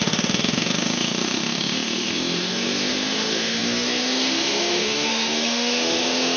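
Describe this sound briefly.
Scroll compressor running with its shell cut open, starting up abruptly with a rattly mechanical clatter over a hum.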